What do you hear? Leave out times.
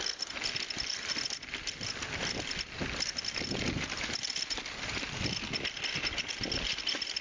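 A bicycle and its camera mount rattling and clattering continuously as it rides over the street surface, with road and traffic noise underneath.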